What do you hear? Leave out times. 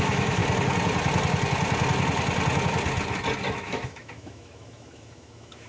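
Small petrol engine of a long-tail boat motor running with a rapid, even beat.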